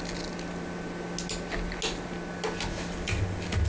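Scattered faint clicks of a computer keyboard and mouse, a handful of separate presses, over a steady low hum, with a soft low rumble near the end.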